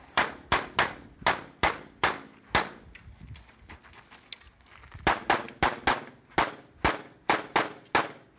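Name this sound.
pistol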